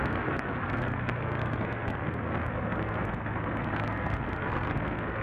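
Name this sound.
motorcycle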